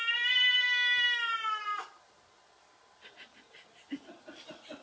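Domestic cat giving one long, drawn-out meow that rises a little, then drops and cuts off about two seconds in, followed by faint light taps and rustles.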